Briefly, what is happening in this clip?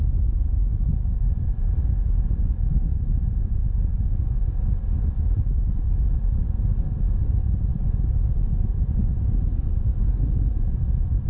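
BMW F700GS motorcycle under way: its parallel-twin engine running steadily, mixed with wind and road noise on the handlebar-mounted camera.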